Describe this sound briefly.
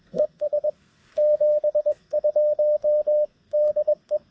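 Xiegu G90 transceiver's CW sidetone: one steady tone keyed on and off in Morse code as the operator sends, with silent gaps between the elements.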